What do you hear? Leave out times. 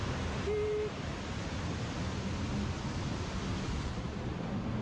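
Roadside waterfall: a loud, steady rush of falling water.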